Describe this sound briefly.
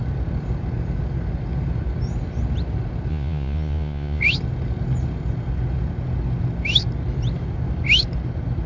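Saffron finches giving short, sharp upward-sweeping chirps.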